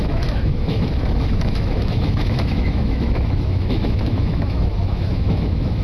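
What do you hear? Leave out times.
Running noise heard inside a JR West Sanyo Line local electric train carriage: a steady low rumble with a few faint clicks.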